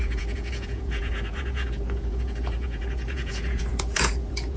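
Colour pencil scratching softly on paper as a box is coloured in. About four seconds in comes one sharp clack as loose pencils are handled.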